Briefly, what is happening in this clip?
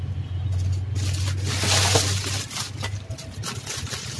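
Bubble wrap and clear plastic wrapping crinkling and rustling as it is handled, in three longer bursts, with a few light knocks of objects being moved and set down. A steady low hum runs underneath.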